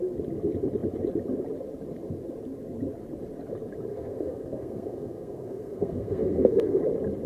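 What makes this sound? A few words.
air bubbles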